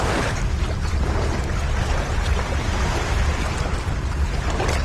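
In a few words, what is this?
waves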